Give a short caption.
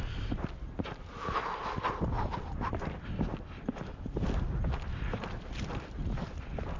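Hoofbeats of a ridden three-year-old gelding on a dirt track, a steady run of strikes throughout.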